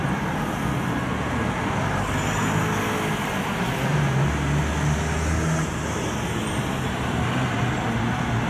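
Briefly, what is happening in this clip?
French police two-tone siren alternating steadily between a high and a low pitch.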